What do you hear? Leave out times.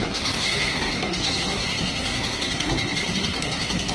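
Street traffic on a wet road.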